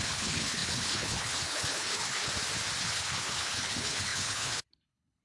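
Waterfall rushing in a loud, steady, even noise that cuts off abruptly about four and a half seconds in, leaving near silence with a few faint clicks.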